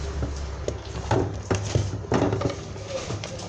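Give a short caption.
Spatula folding thick cake batter in a stainless-steel mixing bowl: soft scraping with irregular light knocks of the spatula against the bowl, over a low steady hum.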